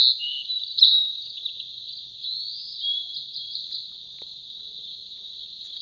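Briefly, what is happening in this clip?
Insects shrilling steadily in woodland.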